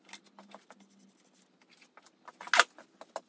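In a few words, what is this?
ratchet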